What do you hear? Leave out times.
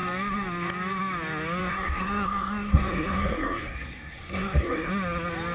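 125 cc two-stroke motocross bike engine at race speed, revving hard, its pitch climbing and dropping again and again with throttle and gear changes.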